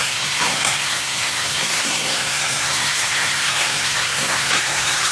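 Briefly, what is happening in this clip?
Pork hocks searing in hot oil with caramelized sugar and oyster sauce in a nonstick wok, giving a steady, even sizzle.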